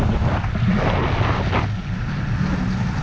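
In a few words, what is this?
wind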